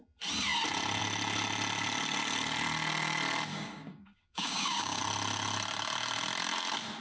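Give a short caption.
Cordless drill-driver sinking wood screws one after another through 3/4" plywood cleats into 2x4 platform legs.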